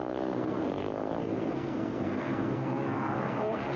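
Speedway bikes' single-cylinder methanol engines running flat out with open exhausts, their pitch wavering slightly as the riders race through the bends.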